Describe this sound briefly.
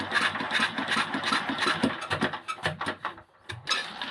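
Old diesel water-pump engine being hand-cranked, turning over with a fast, dense clatter but not catching: an old engine that refuses to start.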